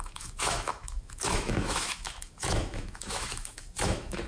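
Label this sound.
slime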